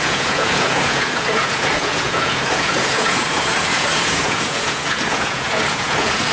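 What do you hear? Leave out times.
Many small plastic Lego balls clattering continuously as a motorised Lego machine lifts, drops and rolls them along, a dense rattle of countless tiny clicks.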